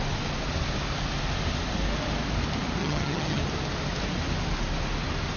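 Heavy rain falling steadily, an even hiss with a low rumble underneath.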